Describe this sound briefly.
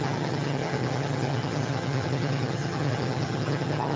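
A steady, low mechanical hum, like a motor running without a break.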